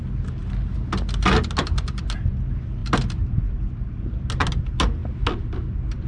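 Sharp clicks in short irregular runs from the sailboat furler's ratchet ('clicker') being worked to set the furler's tension, over a steady low rumble.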